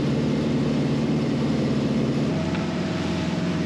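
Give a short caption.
A motor boat's engine running under way at a steady level.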